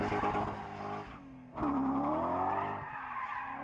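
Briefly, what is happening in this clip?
BMW E39 540i's 4.4-litre V8 revving up and down as the car spins donuts, its rear tyres squealing and smoking.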